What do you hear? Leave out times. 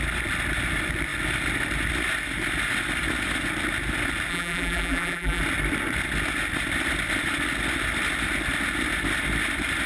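Steel runners of a 1939 bobsleigh running at speed down an iced bob track, a loud, steady rushing and rumbling noise mixed with wind.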